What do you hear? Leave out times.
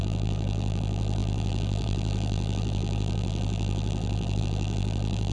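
6.7 L Cummins inline-six turbodiesel idling steadily, running again after the head stud install.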